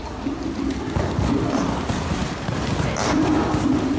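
Hoofbeats of a cantering horse on the sand footing of a riding arena, irregular low thuds, with a person laughing near the end.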